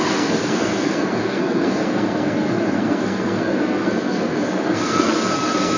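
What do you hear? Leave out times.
Machine noise in a vehicle workshop: a steady hum throughout.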